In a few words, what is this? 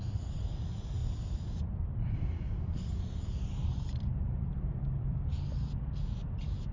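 spray paint can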